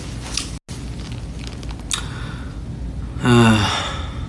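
A man's short voiced hum or sigh with falling pitch about three and a half seconds in, preceded by two faint clicks.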